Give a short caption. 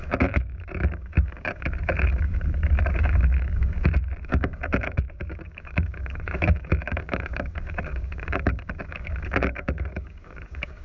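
Wind buffeting the camera microphone over the steady rush and splash of a NACRA 5.0 catamaran's hulls cutting through the water under sail, with frequent short splashes.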